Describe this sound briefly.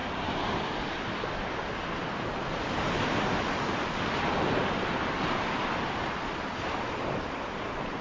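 Small Gulf of Mexico waves breaking and washing up a sandy beach.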